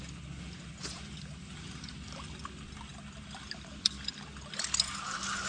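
A boat motor hums steadily while water trickles and splashes against the hull, with a few light clicks.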